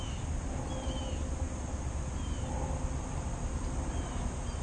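Outdoor ambience at a pond: a steady high insect drone, a few faint, short, falling bird chirps spread through it, and a low wind rumble on the microphone.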